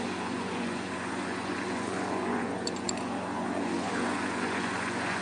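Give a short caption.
Skyranger Swift ultralight's propeller engine idling steadily on the ground, an even multi-tone hum with no change in revs.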